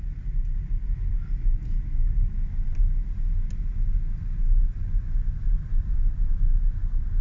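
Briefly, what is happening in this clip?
Car driving along at road speed, heard from inside the cabin: a steady, heavy low rumble of road and wind noise that rises and falls in loudness.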